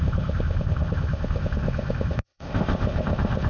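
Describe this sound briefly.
A fishing boat's engine running steadily, its rapid firing pulses even throughout, with men's voices talking over it now and then.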